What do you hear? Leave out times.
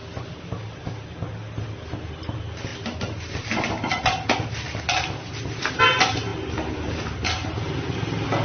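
Dried red chillies frying in hot oil in a nonstick pan, with light sizzling while a wooden spatula stirs them.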